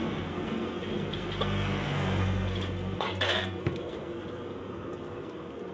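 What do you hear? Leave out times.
Fu yung hai egg omelette deep-frying in hot oil in a steel wok, with a steady sizzle and bubble.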